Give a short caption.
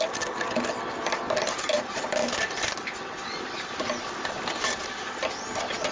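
Aviation snips cutting thin sheet metal.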